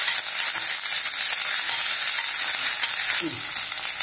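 Chopped garlic, ginger and crushed fennel sizzling steadily in hot oil in a stainless steel pressure cooker, stirred with a perforated metal ladle that scrapes and clicks against the pot.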